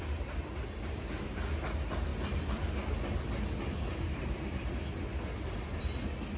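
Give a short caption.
Freight train cars rolling past with a steady low rumble of steel wheels on rail, clicking over rail joints and intermittent high-pitched wheel squeal.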